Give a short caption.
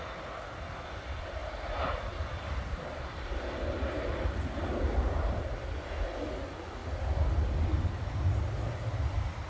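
Business jet's turbofan engines at takeoff power.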